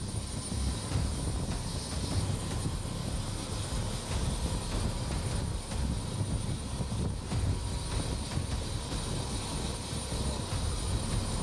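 Helicopter running on its helipad: a steady high turbine whine over a heavy low rumble.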